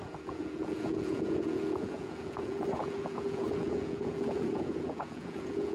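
Small fishing boat's engine running steadily while underway, with wind buffeting the microphone and a few light knocks.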